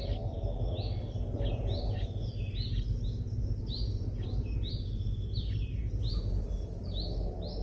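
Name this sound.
bird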